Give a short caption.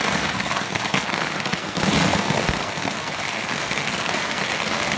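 A long string of Chinese firecrackers going off in a loud, rapid, unbroken crackle of bangs.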